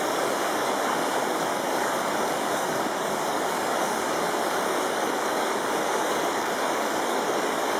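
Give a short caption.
Whitewater cascade of a mountain waterfall rushing over rock into a pool: a steady, even roar of falling water that does not change.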